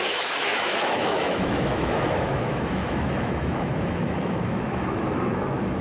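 Fighter jet's engine roar as it flies low overhead: a loud, sudden onset with a hissing, crackling edge for the first second and a half, then a steady heavy rumble as it moves away.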